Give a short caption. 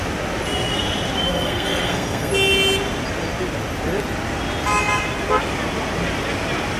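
Steady traffic rumble and crowd noise outside a building entrance, with a few short vehicle-horn toots.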